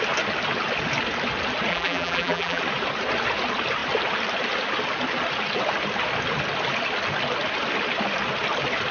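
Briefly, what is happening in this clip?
Small shallow stream running over rocks, a steady even rush of water.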